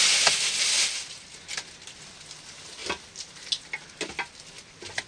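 A rough rubbing noise for about the first second, then scattered light taps and clicks.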